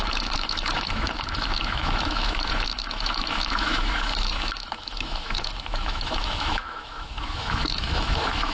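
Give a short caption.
Mountain bike being ridden over a rough, leaf-covered forest trail.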